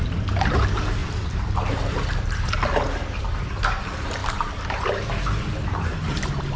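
Kayak paddles dipping into canal water, with splashes and drips every second or so over a steady low rumble.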